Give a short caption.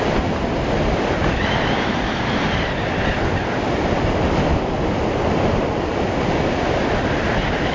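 Steady, loud rush of wind buffeting the microphone of a camera mounted on a hang glider in flight.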